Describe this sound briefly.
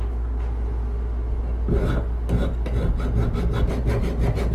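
Hand file scraping back and forth along a metal rod clamped in a bench vise: a run of quick strokes.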